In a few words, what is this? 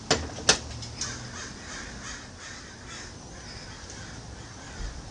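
wrench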